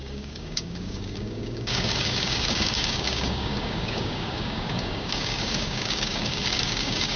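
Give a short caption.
Rain falling on a car's windshield, heard from inside the cabin, with tyre spray hissing off a wet road and the engine rising in pitch as the car gathers speed.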